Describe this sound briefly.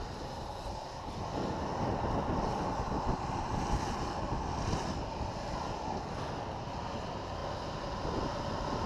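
Wind rushing over the camera microphone and longboard wheels rolling on asphalt during a fast downhill run, a steady rushing noise.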